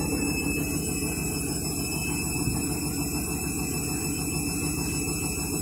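Candy Smart Touch front-loading washing machine on its spin cycle: the drum turns with a steady motor whine over a low hum.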